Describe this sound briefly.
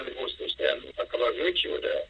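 Speech only: one voice narrating without a break.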